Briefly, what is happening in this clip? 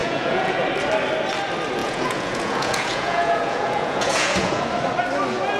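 Arena crowd chatter and players' calls echoing in a large hall, with scattered sharp clacks of sticks and puck on the inline hockey court.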